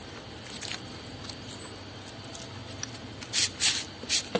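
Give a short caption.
Light clicks and scrapes of a plastic spoon scooping soft klappertaart custard out of a foil tray.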